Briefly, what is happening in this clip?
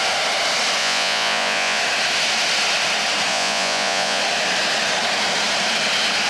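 Rolls-Royce Pegasus turbofan of an AV-8B Harrier running at high power while the jet flies slowly and hovers with its nozzles turned down. A loud, steady jet roar with a faint whine over it.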